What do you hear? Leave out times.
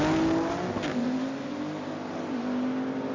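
Race car engine revved up hard and held at high revs, its pitch dipping and stepping up again several times.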